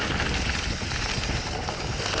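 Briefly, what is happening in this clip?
Mountain bike descending a rough dirt trail: tyres rumbling over roots, stones and leaves, the bike rattling with frequent small knocks, and wind buffeting the microphone.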